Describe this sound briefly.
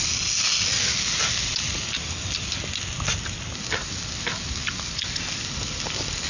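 Fish and egg sizzling on a hot flat cooking stone.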